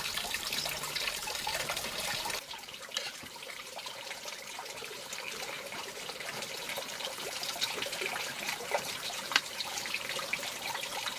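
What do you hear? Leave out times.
Running water trickling steadily.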